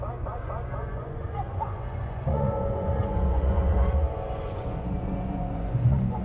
Towcester, UK - british motorcycle grand prix 2022 ... moto grandprix ...
british motorcycle grand prix 2022 ... moto grandprix free practice three ... bridge on wellington straight ... dpa 4060s clipped to bag to zoom h5 ... plus disco ...
England, United Kingdom, 6 August 2022